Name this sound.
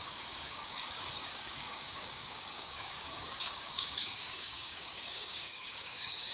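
wind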